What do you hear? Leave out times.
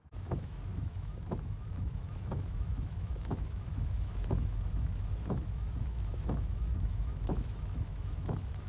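Heavy rain drumming on a car in a downpour.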